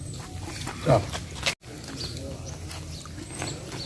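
A single short animal call, loud over a steady outdoor background murmur, about a second in, sliding in pitch. The audio drops out completely for a moment just before two seconds in.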